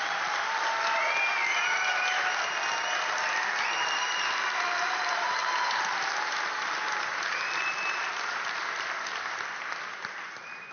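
Large audience applauding, a long ovation of many people clapping that dies away near the end.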